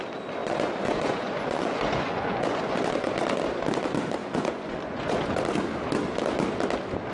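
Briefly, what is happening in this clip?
Fireworks display.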